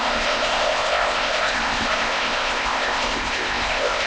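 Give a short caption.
Airbus H145 five-blade helicopter approaching and descending to land: steady, loud rotor and twin-turbine noise with a thin high turbine whine.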